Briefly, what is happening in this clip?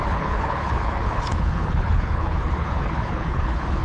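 Steady low rumble of distant road traffic from an elevated highway, with no distinct events standing out.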